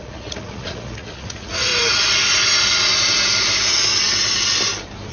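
Oxygen hissing into a fish transport bag as it is filled: a loud, steady hiss of about three seconds starting about one and a half seconds in, then a shorter, thinner hiss near the end.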